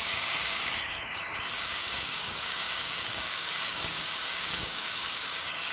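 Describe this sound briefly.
Angle grinder with a sanding disc running steadily against a wooden machete handle, shaping and smoothing the wood: a continuous hiss with a faint steady motor tone underneath.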